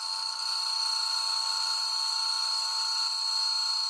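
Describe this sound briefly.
Lathe running steadily with a whine, its cutting tool turning down a spinning disc of glued bamboo parquet.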